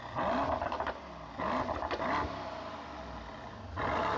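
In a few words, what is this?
car exhaust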